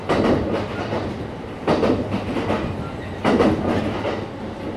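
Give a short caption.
Kintetsu 1031 series electric train heard from inside the car: the traction-motor whine rises slowly in pitch as the train gathers speed.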